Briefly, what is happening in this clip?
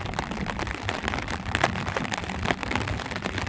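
Steady rain pattering on an open umbrella: a dense, even patter of fine drop ticks.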